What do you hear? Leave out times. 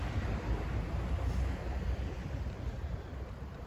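Riding noise from a moving bicycle: wind rumbling on the microphone, mixed with the sound of cars passing on the street.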